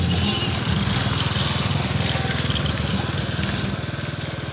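A vehicle engine running with a fast, even pulse, slowly growing fainter.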